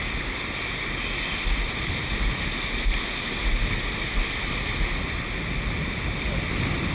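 Small waves washing over a sandy beach, with low wind rumble on the microphone coming and going.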